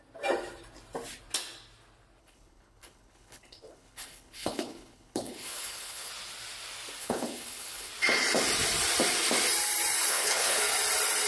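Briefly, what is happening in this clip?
Scattered light knocks and taps of hand tools being set down and handled on a stone floor tile.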